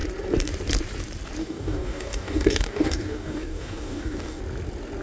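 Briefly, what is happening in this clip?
Electric bicycle riding along a trail: tyre rumble and wind on the microphone under a steady hum.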